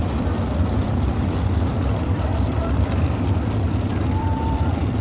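A field of USAC Silver Crown race cars on a dirt oval, many engines running together as the pack rolls by in close rows, a steady loud drone.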